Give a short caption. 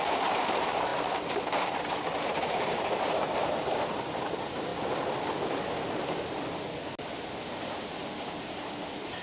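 Machinery of a plastic film washing and recycling line running.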